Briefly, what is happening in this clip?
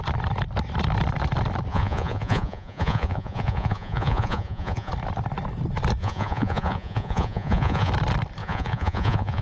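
Rattling and knocking from a bicycle-mounted action camera on a road climb, with wind rumbling on the microphone.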